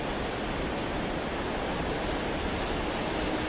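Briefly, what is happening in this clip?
Shallow Baltic Sea waves washing over wet beach sand: a steady rush of water.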